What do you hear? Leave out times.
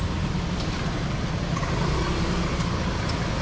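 Steady engine and road noise of a motor scooter riding slowly through city traffic, with other vehicles' engines around it.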